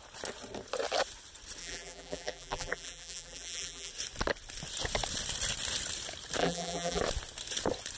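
Footsteps crunching through dry fallen leaves and brush, with branches scraping past and twigs snapping in irregular crackles.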